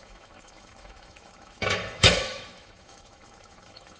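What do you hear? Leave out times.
Chicken curry simmering in a skillet, with a spatula stirring through it now and then.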